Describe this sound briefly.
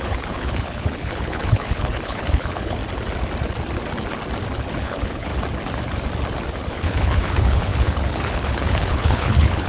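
Steady rain falling, an even hiss of drops on the ground and surfaces around.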